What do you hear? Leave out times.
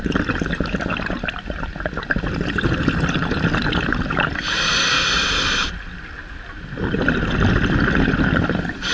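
Scuba diver breathing through a regulator underwater.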